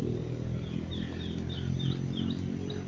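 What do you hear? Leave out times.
A small bird singing in quick runs of short, falling chirps, about four runs in all, over a faint low rumble.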